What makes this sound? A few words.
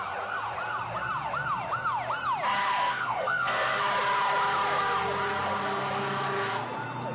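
siren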